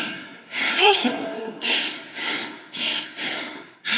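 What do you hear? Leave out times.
A man sobbing.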